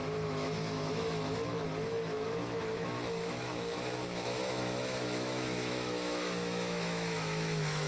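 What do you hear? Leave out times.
Late-1960s Chevrolet pickup's engine at full throttle, pulling a weight-transfer sled.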